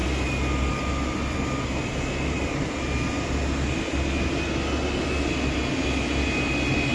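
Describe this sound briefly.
Diesel engine of a Hamm HD 99 tandem road roller running steadily up close while it compacts fresh asphalt, with other paving machinery running alongside.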